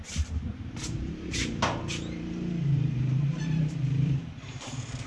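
Footsteps walking on a concrete walkway, with a steady beat of short scuffs about every half second. A low, steady drone swells up in the middle for about two seconds and is the loudest sound.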